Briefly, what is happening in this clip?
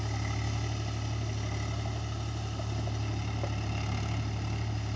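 Swaraj tractor's diesel engine running steadily at a constant pitch, working under load while pulling a rotavator on cage wheels through a flooded paddy field.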